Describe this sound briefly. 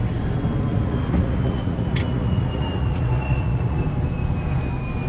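Metal clanks and knocks from the torn-off awning arms of a travel trailer being taken down by hand.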